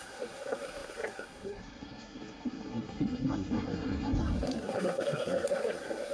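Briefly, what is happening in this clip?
Scuba regulator breathing heard underwater: the hiss of inhaling and the gurgling rumble of exhaled bubbles.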